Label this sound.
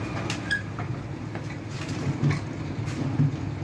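machine hum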